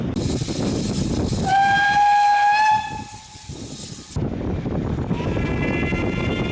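Two steam locomotive whistles in separate clips. About one and a half seconds in, BR Standard Class 4 2-6-0 No. 76017 gives a loud, steady whistle of about a second, pitch rising slightly, over the hiss of the engine. Near the end, a fainter whistle of about a second and a half is heard from the carriages over the running noise of the train, sounded for a lineside whistle board.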